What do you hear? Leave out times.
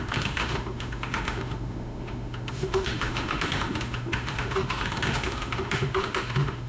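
Typing on an Epomaker GK96S mechanical keyboard with Gateron Optical Red linear switches: a dense, fast run of keystroke clicks that breaks off for a moment now and then.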